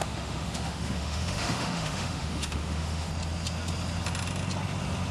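Full-size 4x4 truck's engine running at low revs as it crawls over dirt mounds, a steady low hum with a slight change in pitch about one and a half seconds in. Scattered short clicks and knocks ride over it.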